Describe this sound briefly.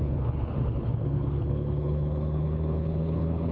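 Suzuki Bandit 1200S inline-four engine running under way, with wind rushing over the microphone.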